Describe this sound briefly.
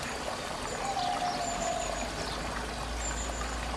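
Water trickling steadily through a garden pond's green-wall and plant-lagoon filtration, fed at a low rate by a small pump.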